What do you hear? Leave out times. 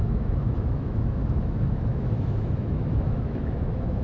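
Wind buffeting the microphone in a steady low rumble.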